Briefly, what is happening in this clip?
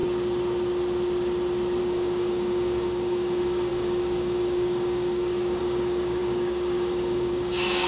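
Woodworking machines running: a table saw hums steadily.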